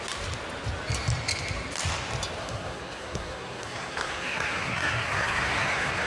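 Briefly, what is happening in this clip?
Badminton rally: a series of sharp racket-on-shuttle hits.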